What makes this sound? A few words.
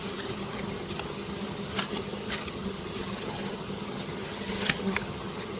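honeybees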